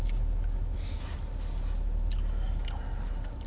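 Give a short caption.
Chewing of fried chicken fingers and scattered clicks from handling a plastic sauce cup and styrofoam food box, over a steady low rumble from the car running inside the cabin.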